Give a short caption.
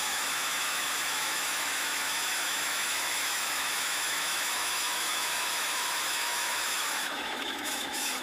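Light modified pulling tractor's V8 engine running flat out under load during a pull, heard very loud and close from an on-board camera so that it overwhelms the microphone as a dense, steady wall of noise.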